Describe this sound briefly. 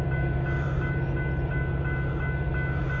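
Union Pacific freight train rolling past.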